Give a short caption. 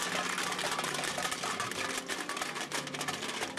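Tin cans tied behind a Toyota Echo clattering and scraping in a rapid, continuous rattle as they drag along the road, over the car's steady engine hum.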